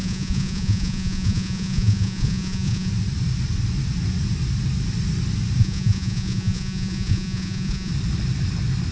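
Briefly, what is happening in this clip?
Steady rushing of a rocky rainforest stream and waterfall.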